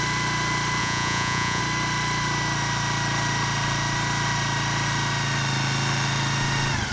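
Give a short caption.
Honda Dream 50's small single-cylinder four-stroke engine running: after a short idle it is revved in about six quick throttle blips, each rising and falling back.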